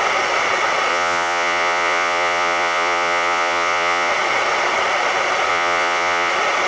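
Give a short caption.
Steady hiss at an even level, with faint steady tones running through it and no distinct events.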